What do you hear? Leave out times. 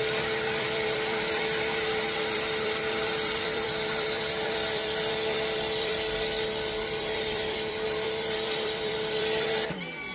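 Ozito 1800W electric pressure washer running steadily, its motor and pump humming under the hiss of the high-pressure water jet.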